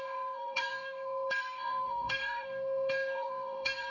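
A large temple bell struck over and over, about one stroke every three-quarters of a second, its ring hanging on between strokes.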